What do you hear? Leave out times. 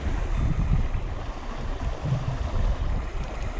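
A mountain stream rushing steadily, loud and close.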